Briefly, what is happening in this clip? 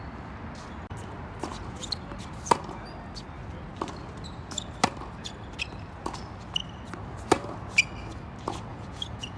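Tennis rally on a hard court.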